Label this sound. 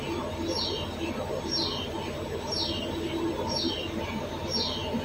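bird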